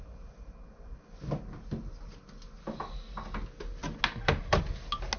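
Hands handling metal beer-dispensing gear: a run of sharp clicks and knocks, sparse at first and thickest about three and a half to five seconds in.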